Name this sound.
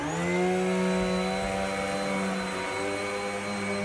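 vacuum cleaner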